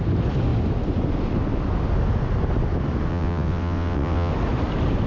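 Shallow surf washing around the wader, with wind buffeting the microphone in a steady, heavy rumble.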